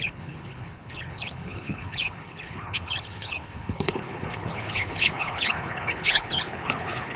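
Budgerigars chirping and chattering in many short, quick calls. A steady high buzz joins about halfway through.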